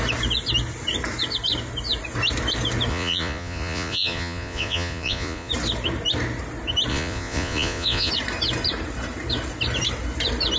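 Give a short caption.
A brood of six-day-old chicks (Saipan jungle fowl, Oxford Old English Game, Ameraucana and Phoenix crosses) peeping continuously, many short high peeps overlapping one another, over a faint steady low hum.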